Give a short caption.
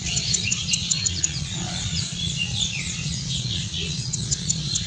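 A busy chorus of small birds chirping and twittering over a steady low hum.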